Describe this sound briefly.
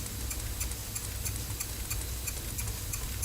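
H. E. Boucher S62 two-cylinder marine steam engine ticking over slowly on about a pound and a half of pressure.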